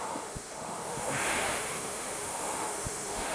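Concept2 indoor rower's air flywheel whirring, swelling with one drive stroke about halfway through and easing off on the recovery, with a couple of faint knocks from the machine.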